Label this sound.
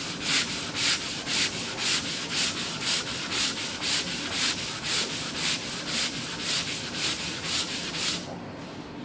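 sanding, router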